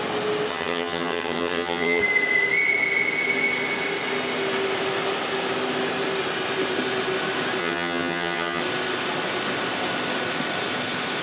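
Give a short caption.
Large-scale live steam model locomotives running in a big exhibition hall, with a steady hiss and a low, even hall hubbub.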